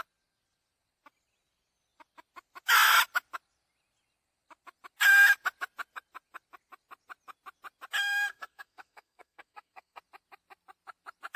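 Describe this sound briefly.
Red junglefowl hen calling.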